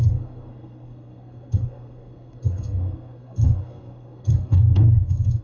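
Clicks of a computer mouse and keyboard keys on a desk: single clicks every second or so, then a quick run of clicks near the end, each with a dull knock.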